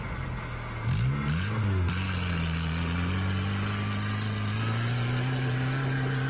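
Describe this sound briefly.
Off-road 4x4's engine revving hard under load, its pitch rising and falling again and again as the throttle is worked, with a few sharp drops where it is let off.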